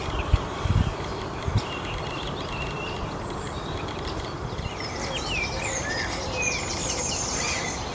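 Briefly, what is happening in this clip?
Birds chirping and singing over a steady outdoor background hiss.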